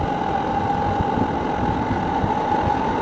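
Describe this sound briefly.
Electric commuter train pulling away from a station, heard from inside the carriage.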